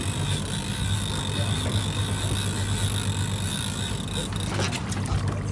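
A conventional fishing reel being cranked steadily under the load of a hooked fish, its gears giving a thin whine that stops about two-thirds of the way in, over a steady low hum and water lapping at the boat.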